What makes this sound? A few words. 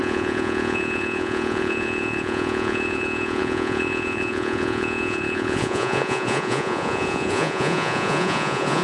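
snowmobile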